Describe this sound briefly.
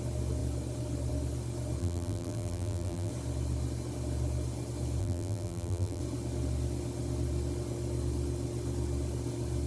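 A steady low hum with a slow, even pulse, joined by fainter steady higher tones, like a distant idling machine or electrical hum.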